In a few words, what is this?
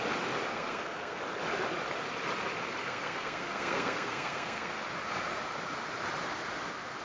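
stream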